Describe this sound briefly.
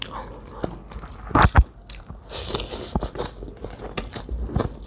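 Close-miked chewing and biting from two people eating a meal of rice, chickpea-potato gravy and fried chicken by hand: irregular sharp clicks and crunches.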